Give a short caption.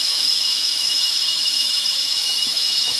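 Rainforest insect chorus: one steady, high-pitched drone that holds unchanged throughout.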